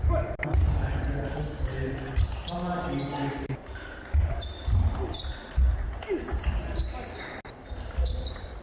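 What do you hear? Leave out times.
Table tennis rally in a large sports hall: a celluloid ball clicking repeatedly off bats and the tabletop, with thuds of footwork and short squeaks on the wooden floor. Voices and the play at other tables sound in the background of the echoing hall.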